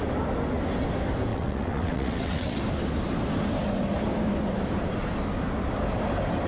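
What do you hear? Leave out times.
Freight cars of a long manifest train rolling past at close range: a steady heavy rumble of steel wheels on rail, with a few clicks over the rail joints.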